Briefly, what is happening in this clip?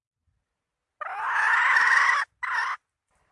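Junglefowl hen calling in repeated cackling bouts.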